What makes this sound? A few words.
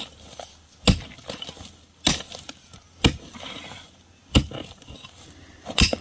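hammering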